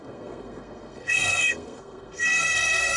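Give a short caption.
A whistle blown in four loud blasts of steady pitch.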